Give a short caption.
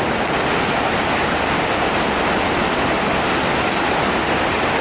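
Mountain trout stream rushing over rocks and riffles: a steady, even roar of moving water.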